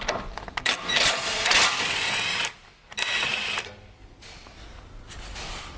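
Cordless drill-driver spinning out the size-10 bolts of a car's underbody skid plate: a whining run of nearly three seconds, a short pause, then a second, shorter run, followed by quieter noise.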